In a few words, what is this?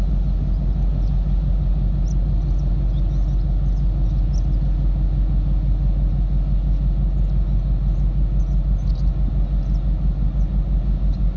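rumble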